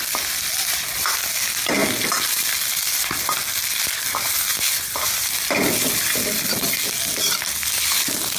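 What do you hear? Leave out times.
Steel wok ladle stir-frying vegetables and meat in a hot iron wok, with oil sizzling.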